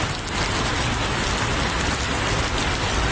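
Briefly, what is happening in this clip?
Heavy rain pouring onto the road and pavement: a loud, dense, steady hiss.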